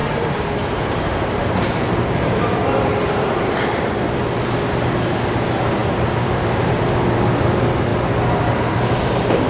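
Adco CTF-470V automatic tray former running: a steady mechanical din with a low hum that grows stronger about halfway through, and a few faint clicks.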